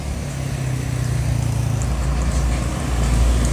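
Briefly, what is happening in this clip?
Diesel trucks passing close by one after another, with a low engine drone and tyre noise that swell as each nears.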